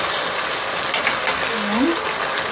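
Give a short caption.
Adobo sauce with potatoes and quail eggs simmering in a nonstick wok, a steady sizzling hiss, while a utensil stirs through it with a few light clicks against the pan.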